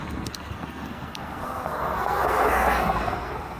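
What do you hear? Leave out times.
Wind buffeting the microphone as a low, uneven rumble.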